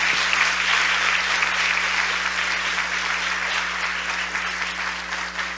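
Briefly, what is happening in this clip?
Audience applauding.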